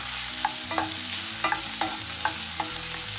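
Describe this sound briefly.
Diced onion and capsicum sizzling in hot oil in a stainless-steel frying pan, with a steady hiss, while a spatula stirs them, scraping and clicking against the pan many times.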